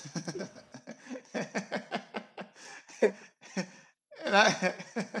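People's voices talking and laughing, quieter than the narration around it.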